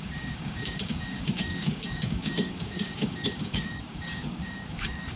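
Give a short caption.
Tie-down straps being run over a kayak on a car roof and cinched tight: scattered clicks and clatters of the strap buckles.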